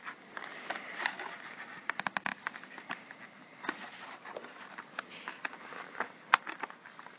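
Clear plastic blister pack and cardboard backing card of a toy being handled and pulled at by hand: a string of small crackles and clicks, with a quick flurry about one and a half seconds in and a couple of sharper clicks in the last two seconds.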